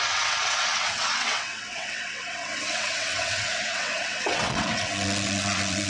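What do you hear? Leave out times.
Mixer machine and bucket elevator running with a steady electric-motor hum.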